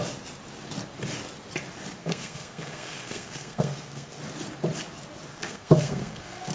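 Soft, risen yeast dough being kneaded by hand on a countertop: faint, irregular soft pats and squishes about once a second, the loudest about five and a half seconds in.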